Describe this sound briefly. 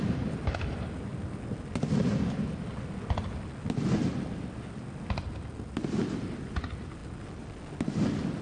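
Aerial fireworks shells bursting one after another.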